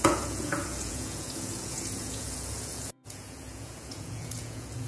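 Mustard and cumin seeds sizzling in hot oil in a clay pot, a steady hiss with a few scattered pops as the mustard seeds begin to splutter. The sound cuts out for a moment about three seconds in.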